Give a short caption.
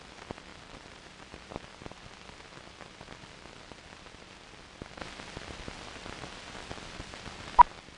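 Hiss and scattered faint crackle from an old 16mm film soundtrack running over the countdown leader.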